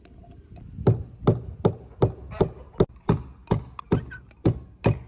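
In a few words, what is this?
stick striking branches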